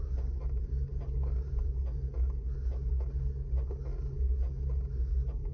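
Steady low rumble of wind and road noise while riding a road bike, as picked up by a camera microphone.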